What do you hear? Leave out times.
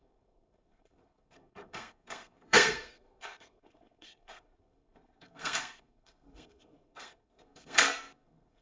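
Irregular metallic clicks and knocks of small screws and nuts being handled and fitted by hand around the rim of two metal pot lids.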